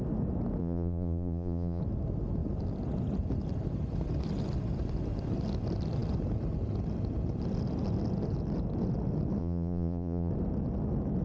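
Harley-Davidson Iron 883's air-cooled V-twin engine running steadily as the motorcycle rides along, with wind noise on the microphone.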